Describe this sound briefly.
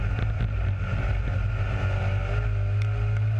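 Dirt-track race car engine running hard at racing speed, heard from inside the cockpit.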